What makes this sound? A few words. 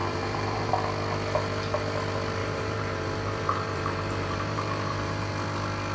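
coffee machine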